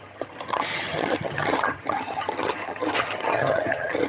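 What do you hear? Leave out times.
Soft, irregular rustles and small clicks from movement right up against the phone's microphone.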